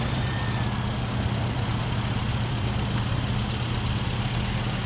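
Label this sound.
car engine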